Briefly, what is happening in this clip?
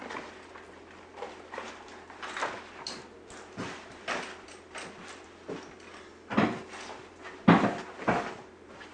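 Scattered knocks, bumps and shuffling of people moving about and handling things in a courtroom, over a low steady hum.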